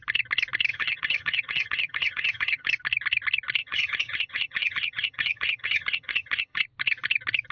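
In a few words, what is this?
barn owl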